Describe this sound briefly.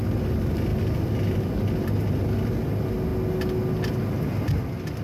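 Cabin noise of a jet airliner at takeoff power, a steady engine drone heard through the fuselage.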